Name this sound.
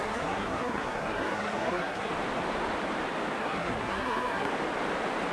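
river rapids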